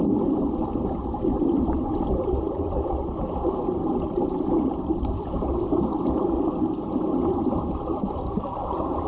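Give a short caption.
Muffled underwater swirl of pool water churned by a group of swimmers treading with the eggbeater kick, heard from beneath the surface.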